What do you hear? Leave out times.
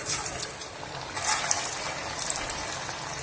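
Potato vadas slid one at a time into hot coconut oil in a steel pot.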